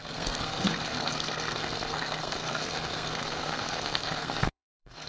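Thick curry of jackfruit seeds and bitter gourd boiling in a pan, a steady bubbling hiss that starts just after a moment's silence and cuts off abruptly near the end.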